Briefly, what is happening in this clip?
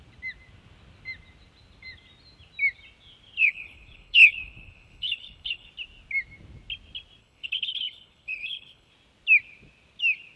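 Osprey giving a series of high, whistled alarm calls.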